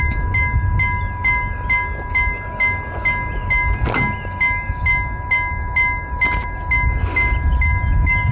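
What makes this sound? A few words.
crossing bell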